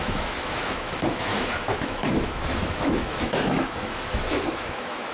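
Cardboard shipping box being handled and opened on a table: a run of irregular knocks, taps and scrapes against the cardboard.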